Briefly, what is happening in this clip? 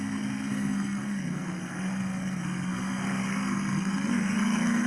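Engine of a modified Land Rover comp safari racer running hard off-road.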